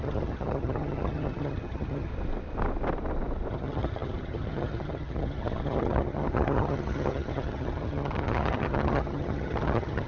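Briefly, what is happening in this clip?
Wind buffeting the microphone over the running engine and road noise of a Honda NC750X motorcycle's parallel-twin engine, riding at steady speed.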